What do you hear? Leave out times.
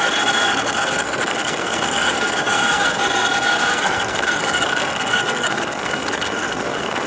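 Cabin noise of a CH-47J Chinook tandem-rotor helicopter in flight: a constant rush from the twin turboshaft engines and rotors.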